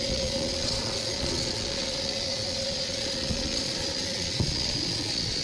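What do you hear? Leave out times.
Shop vac switched on.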